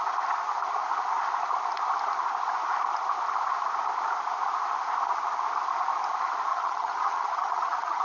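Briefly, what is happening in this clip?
Steady rush of water spilling over a concrete check dam into the pool below, an even wash of water noise without any change.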